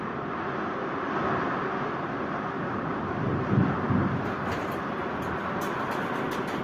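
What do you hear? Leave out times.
Tornado winds blowing hard and without let-up, a continuous rushing noise.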